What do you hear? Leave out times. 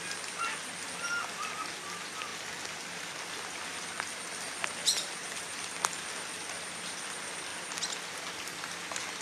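Light rain falling steadily on standing floodwater and broad banana leaves, a constant hiss with scattered drips.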